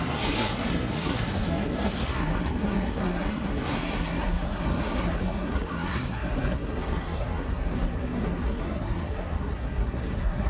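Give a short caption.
Boeing 737-500's twin CFM56-3 turbofan engines at takeoff thrust as the airliner rolls, lifts off and climbs past. A high whine holds steady.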